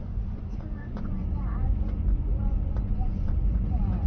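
Steady low rumble of road and engine noise inside a moving car's cabin. A child's quiet voice murmurs faintly through the middle of it.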